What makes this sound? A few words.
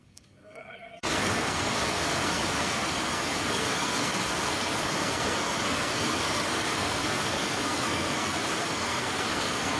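noise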